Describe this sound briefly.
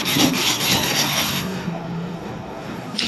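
A paper shop towel wet with acetone rubbed in quick back-and-forth strokes over small bronze pendants, in two bouts.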